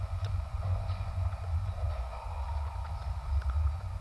Utena, Lithuania, metallic football gates
light rain. contact microphones placed on metallic football gates on kids playground